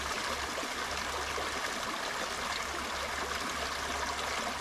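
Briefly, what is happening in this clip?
Shallow river running over rocks, a steady rushing and trickling of water.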